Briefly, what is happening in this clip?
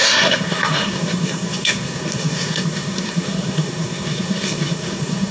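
Automatic playing card shuffler running.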